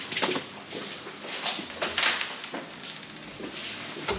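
Interior doors being pushed open and swinging, with a series of short knocks and clicks from handles and latches and a brief swish about two seconds in. The loudest knocks come near the end.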